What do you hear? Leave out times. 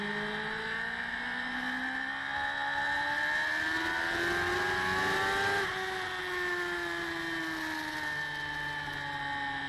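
Racing motorcycle engine heard from onboard, at full throttle on a circuit with wind rushing past.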